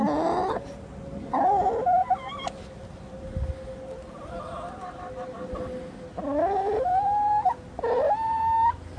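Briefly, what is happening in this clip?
Barred Rock hen calling loudly and insistently: a few rising squawks.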